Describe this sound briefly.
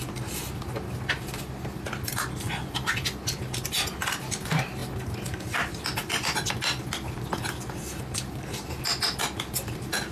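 Eating utensils clicking and scraping against bowls and plates during a meal: scattered light clicks at an uneven pace.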